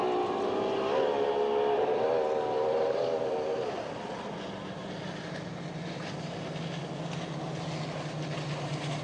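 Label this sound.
outboard engine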